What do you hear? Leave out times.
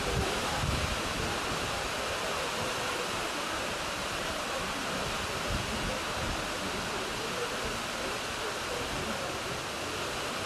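Steady outdoor hiss from a stadium with no crowd.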